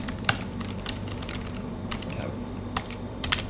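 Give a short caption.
Computer keyboard keys clicking in irregular runs as a command is typed into a terminal and partly erased with backspace, over a steady low hum.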